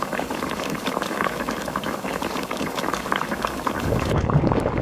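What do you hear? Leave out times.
Water boiling hard in an aluminium pot with homemade noodles in it.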